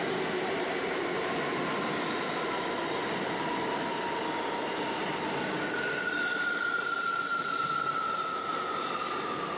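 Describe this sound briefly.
New York City subway train running through the station: a steady rumble with clacking of wheels over the rails.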